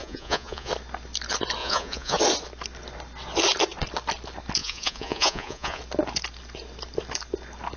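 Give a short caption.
Close-miked eating sounds: noodles slurped from a spicy broth and chewed wetly. Many small mouth clicks run throughout, broken by several longer slurps.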